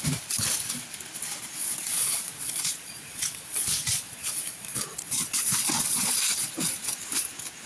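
Footsteps crunching through dry leaf litter and twigs, with scattered knocks and scrapes of wood as a cut log is handled and pushed by hand. The rustling thickens for a couple of seconds past the middle.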